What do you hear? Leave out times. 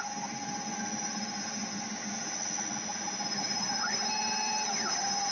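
Stone CNC router spindle running with a steady whine.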